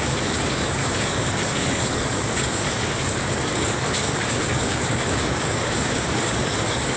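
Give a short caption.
Heavy rain falling steadily on a balcony's glass railing and deck: a dense, even hiss with scattered drop ticks.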